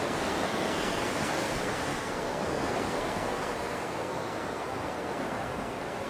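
Ocean surf: waves breaking and white water washing through the shallows in a steady rush.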